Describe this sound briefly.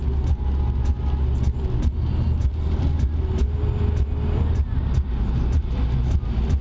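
Car driving on a wet highway, heard from inside the cabin: a steady, loud low rumble of road and engine noise, with frequent small clicks and ticks throughout.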